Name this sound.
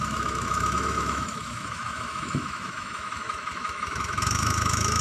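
tractor engine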